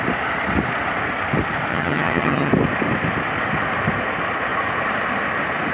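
Diesel engine of a semi truck running at idle as the truck reverses slowly into a loading-dock space.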